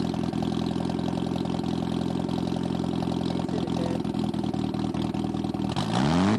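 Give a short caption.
Merkur XR4Ti race car's four-cylinder engine running in staging.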